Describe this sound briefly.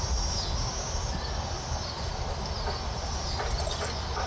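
Outdoor background.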